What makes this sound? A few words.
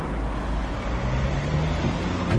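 car engine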